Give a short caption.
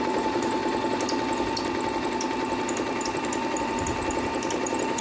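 Merritt 5000 electric sewing machine stitching fabric.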